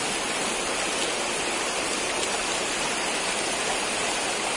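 A shallow, rocky river rushing steadily.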